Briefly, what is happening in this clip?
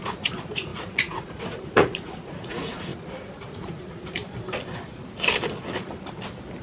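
Close-up handling of crisp, hollow pani puri shells: scattered light crackles and taps, with a few louder crunchy clicks.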